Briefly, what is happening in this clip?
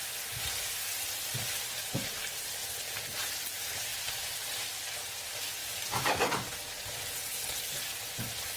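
Meatballs and onions sizzling in a hot frying pan while being stirred with a silicone spatula.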